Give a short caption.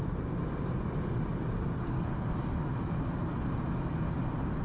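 Airliner cabin noise in cruise, heard from inside the cabin: a steady low rumble and rush of air.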